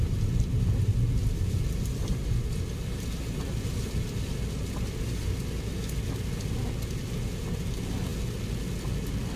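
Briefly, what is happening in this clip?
Steady low rumble of a car driving on a wet road, heard from inside the cabin.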